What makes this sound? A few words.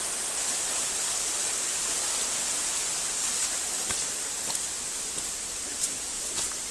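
stream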